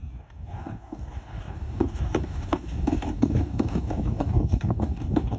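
Hard plastic sled dragged by a rope over wooden steps and paving stones, scraping and clattering with a run of quick knocks that grows busier about one and a half seconds in, over a steady low rumble.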